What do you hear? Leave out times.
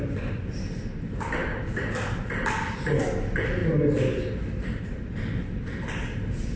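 Table tennis rally.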